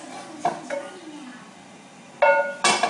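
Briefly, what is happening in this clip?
A cooking utensil knocking and scraping in a non-stick frying pan, a string of separate clinks.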